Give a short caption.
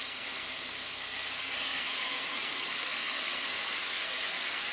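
Band sawmill machinery running steadily, a continuous engine-like drone with no sawing strokes or breaks in it.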